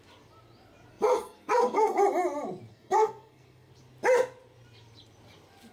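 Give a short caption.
A dog barking.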